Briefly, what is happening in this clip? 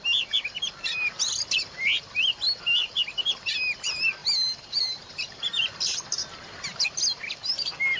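Dense chorus of songbirds singing: rapid chirps, whistles and trills tumbling over one another without a break, over a steady hiss of flowing water.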